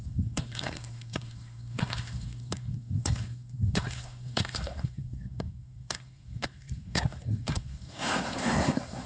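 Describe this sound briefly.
Thin hand line being hauled hand over hand out of a hole in the ice with a fish on: a series of sharp, irregular clicks and ticks.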